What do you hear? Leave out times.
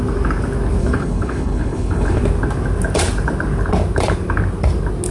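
Scattered small clicks and taps of plastic being handled at a printer's ink tank while an upturned ink bottle drains into the filler inlet, over a low steady hum.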